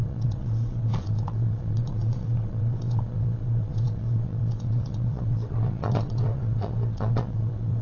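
Scattered computer keyboard keystrokes and mouse clicks, most of them bunched about five and a half to six and a half seconds in, over a steady low hum.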